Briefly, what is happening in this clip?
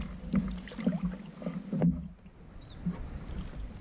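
A canoe being paddled on a river: paddle strokes splashing and water lapping against the hull.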